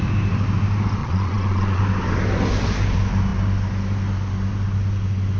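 A car driving past close by, its engine and tyre noise swelling to a peak about two and a half seconds in and then fading, over a steady low hum.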